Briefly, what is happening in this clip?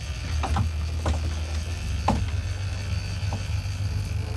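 Sport-fishing boat's engine running with a steady low drone, under wind and water noise, with a few short clicks and knocks scattered through.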